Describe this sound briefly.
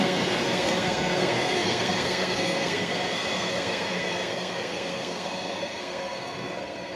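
Empty intermodal flat wagons of a freight train rolling past, wheels rumbling and clattering on the rails with a thin high steady squeal.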